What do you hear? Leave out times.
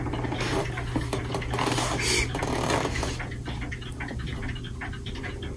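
Clock ticking faintly and steadily in a quiet room, over a low steady hum.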